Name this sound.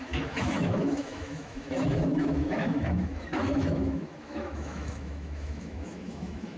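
excavator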